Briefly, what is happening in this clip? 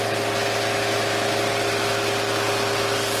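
Skid-steer loader engine running steadily while a Sawzall reciprocating saw cuts the bush's roots.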